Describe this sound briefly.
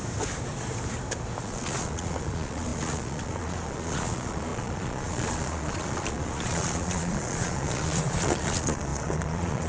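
Winter-jacket fabric rustling in short, irregular swishes as two people push against each other arm to arm, over a steady low outdoor rumble.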